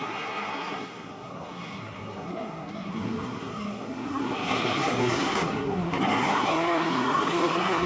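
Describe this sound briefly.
Modified off-road 4x4's engine revving hard over rough dirt and rocks. Its pitch climbs and drops several times as the driver gets on and off the throttle, and it grows louder as the vehicle comes closer.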